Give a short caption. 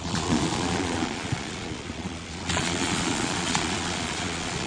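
Small sea waves breaking and washing up a sandy beach, a steady surf that swells and eases, with wind buffeting the microphone.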